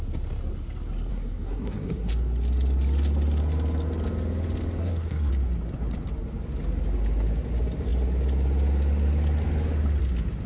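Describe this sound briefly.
A car driving along a concrete road, heard from inside: a steady low rumble of engine and road.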